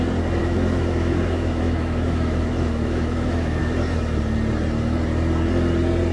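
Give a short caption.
Can-Am Outlander 850 ATV's V-twin engine running steadily under way on a trail, its note shifting a little now and then.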